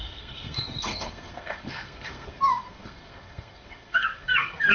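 Biewer-Chihuahua cross puppy whimpering: a run of short, high-pitched cries, each falling in pitch, about three a second, starting about four seconds in after a single faint squeak.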